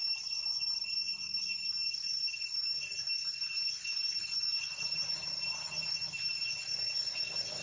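A steady, high-pitched chorus of tropical insects such as cicadas, made of several held tones, the highest pulsing a little under twice a second. A single sharp click sounds near the end.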